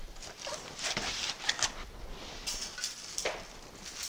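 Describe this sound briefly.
Cardboard and plastic bags rustling as small grill parts are unpacked, with light clinks and knocks of metal hardware.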